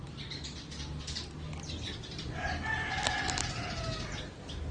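A rooster crowing once in the background, about two seconds in, a call of a second and a half that falls slightly at its end. A few brief clicks and rustles sound nearby.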